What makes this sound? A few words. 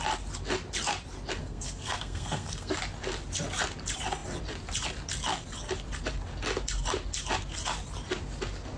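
ice chewing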